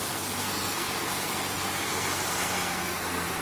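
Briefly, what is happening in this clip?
Tractor-driven wheat thresher running steadily under load: the tractor's engine hums at a constant speed under the rushing of the threshing drum and fan blowing out straw and chaff.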